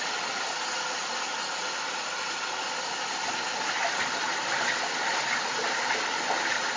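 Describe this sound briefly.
Front-loading washing machine with water hissing steadily into the drum as it overfills, the sudsy water climbing up the door glass.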